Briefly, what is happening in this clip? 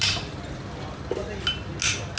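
A heavy cleaver chops through a large flathead catfish into a thick wooden chopping block.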